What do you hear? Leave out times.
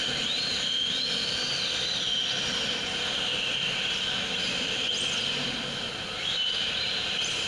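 Electric radio-controlled drift cars' motors whining, the pitch rising and falling repeatedly as they are throttled through the drifts, over a steady high-pitched tone.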